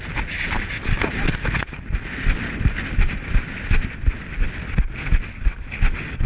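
Footsteps of a runner on a stony, grassy mountain path, thudding evenly about three times a second, with a steady hiss behind them.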